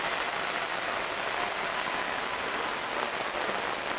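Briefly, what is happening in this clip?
Steady hissing ambience of a subway station passageway.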